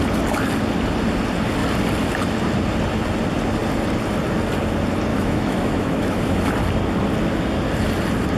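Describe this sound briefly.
Steady low drone of boat engines over the noise of harbour water, with some wind on the microphone.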